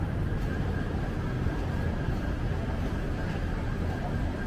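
Steady low rumble of passing vehicles, with a faint steady high tone above it.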